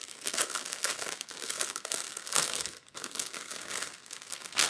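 A bundle of small self-seal plastic baggies of diamond-painting drills crinkling as they are handled and leafed through, in irregular crisp rustles with a brief pause about two and a half seconds in.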